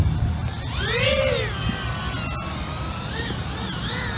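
Ducted cinewhoop FPV quadcopter's motors whining, the pitch swelling up and back down several times with bursts of throttle.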